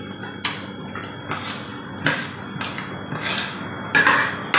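Metal spoon clinking and scraping against a ceramic plate of rice while eating: a series of short, light clinks, the loudest near the end.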